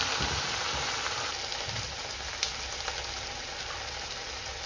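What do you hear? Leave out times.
Falafel patties of ground chickpea and parsley shallow-frying in hot oil in a non-stick pan: a steady sizzle. It swells as each new patty goes into the oil.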